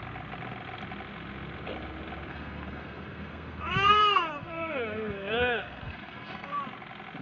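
A baby cooing and squealing in a few drawn-out, high-pitched sounds that rise and fall in pitch, starting about halfway through, over a steady low background hum.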